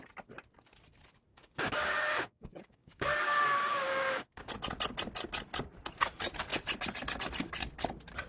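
A power drill runs in two short bursts, the second winding down slightly at its end. Then a socket ratchet wrench clicks rapidly and unevenly as it is worked back and forth, tightening a bolt that anchors the wooden stair stringer to a steel channel at the floor.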